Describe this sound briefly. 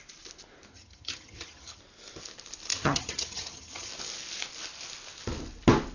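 Plastic shrink-wrap being torn and crinkled off a cardboard product box. Two sharp knocks come as the box is handled.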